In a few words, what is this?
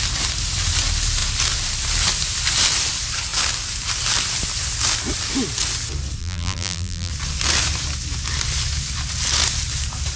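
wheat stalks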